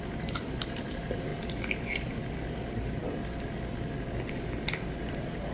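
Plastic fork clicking and scraping in a small plastic cup of sauerkraut as it is stirred, faint scattered clicks over a steady low room hum.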